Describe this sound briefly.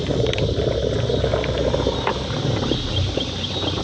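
Electric trolling motor running with a steady low hum, with light clicks from the fishing line and foam jugs being handled.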